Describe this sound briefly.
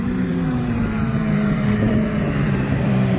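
Several racing motorcycles, Suzuki RGV250 two-strokes among them, running hard around a circuit, heard from trackside. Their engine notes overlap, climbing in pitch as they accelerate and sweeping down as they pass and brake.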